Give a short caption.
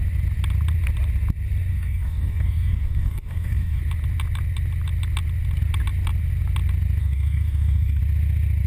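Motorcycle engine running at low speed, heard as a steady low rumble with scattered light clicks and rattles over it.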